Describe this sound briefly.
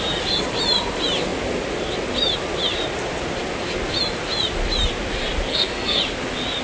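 Small songbirds calling faintly: short, high chirps repeated many times, in little clusters, over quiet outdoor background noise.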